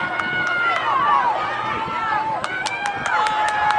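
Football crowd yelling and cheering as a play unfolds, several voices shouting over each other, with handclaps joining in about two-thirds of the way through.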